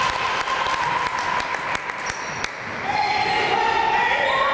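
Basketball game sounds in a gym with a hardwood floor: the ball bouncing and thudding, with scattered shouts from players and spectators and the echo of the large hall.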